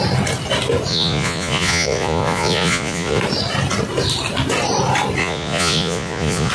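Knife blade scraping and crunching through a crumbly block of re-molded soap in faint, irregular strokes, with small crumbs breaking off.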